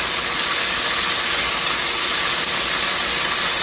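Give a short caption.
Small whole fish shallow-frying in hot oil in a pan: a steady sizzle.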